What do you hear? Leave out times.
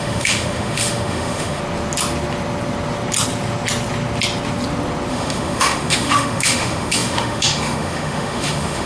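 Eating sounds of cold noodle soup: scattered small wet clicks of chewing and chopsticks in a glass bowl.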